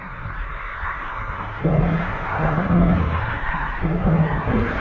Huntebrücke, Oldenburg, Deutschland - sound of traffic below lane
sound of the Autobahn traffic directly under the bridge
(Sony PCM D50)